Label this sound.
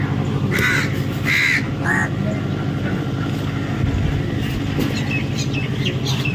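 crow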